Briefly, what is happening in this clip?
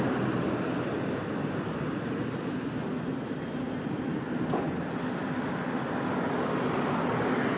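Street traffic and tram noise at a tram stop. First a KT4SU tram at the platform.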